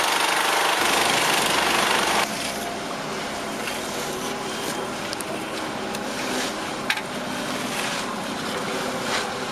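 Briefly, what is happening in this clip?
Vibrating truss screed running on fresh concrete.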